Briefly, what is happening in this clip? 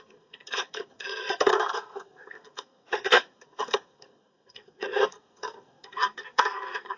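Metal nuts and washers being unscrewed and taken off a lapidary machine's mounting bolts: irregular small metallic clicks, clinks and scrapes, with short pauses between them.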